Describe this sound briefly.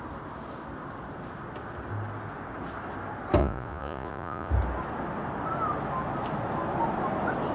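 Guitar being set down on its stand.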